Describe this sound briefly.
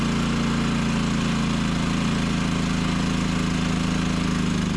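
Firman WH3200ie inverter generator running steadily under load.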